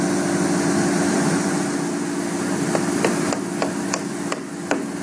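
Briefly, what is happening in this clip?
Soft-faced mallet tapping tight-fitting dovetail joints of a wooden drawer to seat them.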